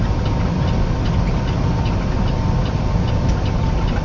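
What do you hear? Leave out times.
Peterbilt 389 semi truck's diesel engine and road noise heard from inside the cab while cruising on the highway: a steady low drone.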